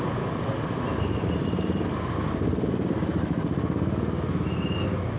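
Motorcycle engines running in slow, dense motorbike traffic. A rapid pulsing grows louder for a couple of seconds in the middle.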